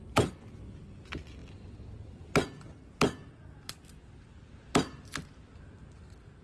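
Meat cleaver chopping cooked chicken on a wooden chopping board: four sharp strikes and a few lighter ones, unevenly spaced.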